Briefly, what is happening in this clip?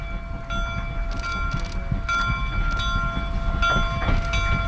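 Union Pacific No. 119 4-4-0 steam locomotive.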